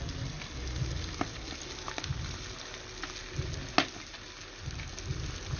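Red mullet sizzling in a paper-lined metal dish over a charcoal grill, with a steady hiss and scattered sharp pops from the coals, the loudest about three and a half seconds in. Intermittent low rumbles run underneath.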